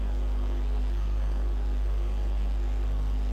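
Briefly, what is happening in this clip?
Steady low electrical hum with a faint hiss, unchanging throughout: the recording's background noise with no other event.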